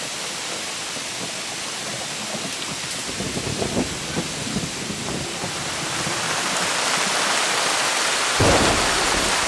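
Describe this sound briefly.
Thunderstorm: steady heavy rain with thunder rumbling again and again.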